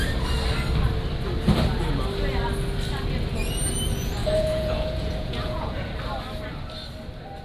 Seyseykedan No Sikoki No Pongso No Tao, Taiwan - In the airport lobby
In the airport lobby
Taitung County, Lanyu Township, Lanyu Airport (KYD)